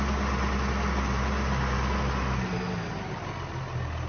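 International Harvester tractor engine running steadily under way. Its low drone eases off a little past the middle and picks up again near the end.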